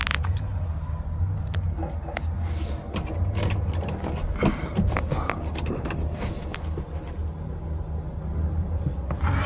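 Scattered light clicks, taps and scrapes from handling and movement inside an SUV cabin, over a steady low rumble. A louder rustle and knock comes just before the end.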